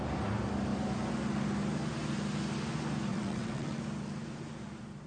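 Engine of industrial yard machinery running steadily under a loud, dense rushing noise. It fades away near the end.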